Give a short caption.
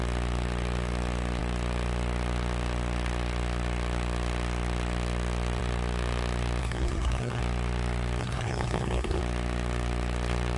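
Steady low electrical hum with a buzzing stack of overtones over an even background hiss, unchanging, with no programme sound.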